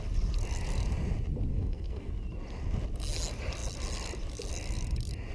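Wind rumbling on the microphone and water noise around a small boat, with a spinning reel being cranked against a hooked fish on a bent rod.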